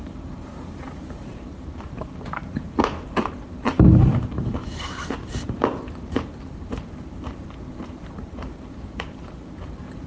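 Soy nuts crunching between the teeth: faint, scattered crunches while chewing, with one heavy thump about three and a half seconds in.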